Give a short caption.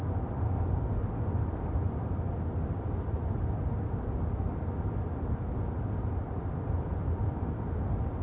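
Car being driven: a steady low rumble of engine and tyre road noise that holds even throughout.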